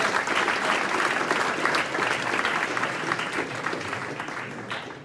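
Audience applauding, a dense steady clapping that fades slightly near the end.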